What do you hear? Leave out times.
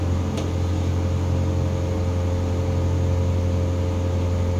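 Steady, loud low hum of kitchen equipment.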